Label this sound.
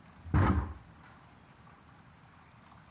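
rain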